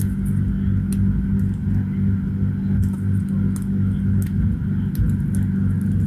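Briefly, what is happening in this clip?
Strips cut from foil coffee sachets crinkling and clicking as they are folded and slotted together by hand, in scattered sharp ticks, over a steady low hum.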